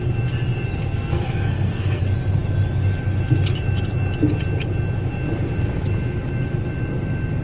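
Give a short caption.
Steady low rumble of a Bombardier ALP-45DP commuter locomotive's diesel engine running at the crossing, heard through the closed car.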